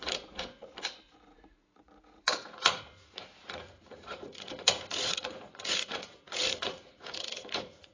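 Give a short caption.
Hand ratchet wrench clicking in quick runs with short pauses as it drives in the M8 bolts holding an air suspension reservoir to its mounting bracket.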